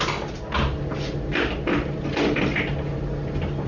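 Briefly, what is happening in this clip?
Light clicks and knocks.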